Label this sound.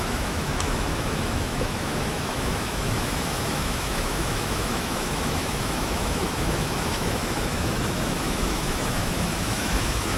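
waterfall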